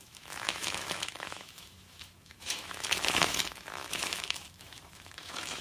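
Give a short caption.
Nearly flat knobby mountain-bike tyre rolling slowly back and forth over a gritty concrete floor, its tread crunching and crackling against the grit in several swelling surges, with scattered clicks.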